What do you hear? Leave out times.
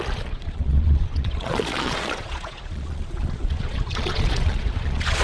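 Wind rumbling on the microphone aboard a boat at sea, with water splashing against the boat in several short rushes.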